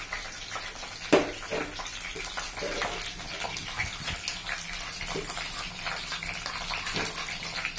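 Green chillies and whole spices (cinnamon, cloves) sizzling and crackling in hot oil in a kadai while being tempered, with one sharp knock about a second in.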